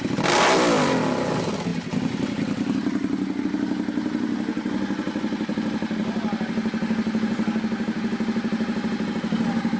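Motorcycle with an aftermarket canister exhaust, revved once briefly about half a second in, then idling steadily with a fast, even exhaust pulse.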